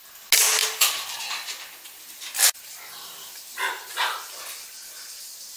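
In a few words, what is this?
air rifle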